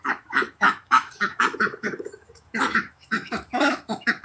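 A flock of domestic ducks quacking and chattering in a quick run of short, low, raspy calls, about four or five a second, with a brief pause in the middle.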